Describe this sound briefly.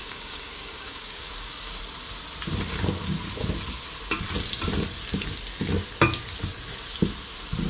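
Chopped onion and freshly added garlic sizzling in olive oil in a stainless steel pot.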